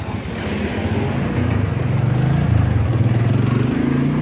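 Motor vehicle engine running with a low, wavering hum over street noise, growing louder toward the middle and easing off near the end.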